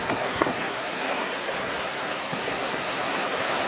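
Steady wash of shallow surf breaking along the shore, mixed with wind noise on the microphone.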